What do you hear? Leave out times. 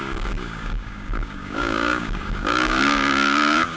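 A motocross dirt bike's engine ridden hard, its pitch climbing and dropping again and again as the rider accelerates, shifts and rolls off between corners.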